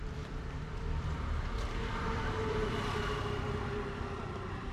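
A motor vehicle driving past on the street, growing louder to a peak about two to three seconds in and then fading, over a steady low rumble.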